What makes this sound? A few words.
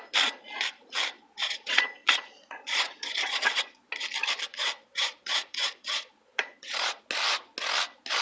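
wire brush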